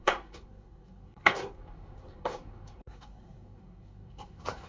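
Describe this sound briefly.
Chef's knife chopping vegetables on a wooden cutting board.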